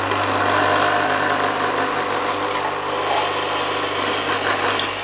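Krups Nescafé Dolce Gusto capsule coffee maker's vibratory pump starting abruptly and buzzing steadily, with cold water streaming from the outlet into a ceramic mug. The pump is now delivering water after its clogged valve was cleaned: the no-water fault is fixed.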